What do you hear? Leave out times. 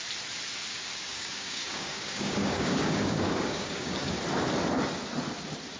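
Heavy rain falling steadily.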